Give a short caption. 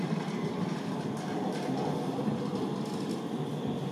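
Light-rail trams running on their tracks: a steady rumble of wheels on rail.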